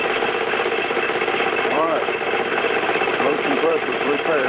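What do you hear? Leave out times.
Small electric air compressor, its cast aluminum head repaired by welding, running with a steady mechanical hum.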